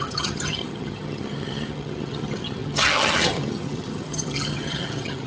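Apple cider vinegar poured from a plastic jug into a small measuring cup with a faint trickle, and a brief louder splash of liquid about two and a half seconds in as a cupful goes into a large stainless steel stockpot.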